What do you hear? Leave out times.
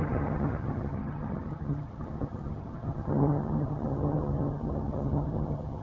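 Rolling thunder over a steady hiss of rain, swelling into three heavier rumbles.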